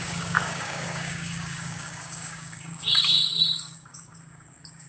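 A macaque's short, shrill squeal about three seconds in, over a hissy background.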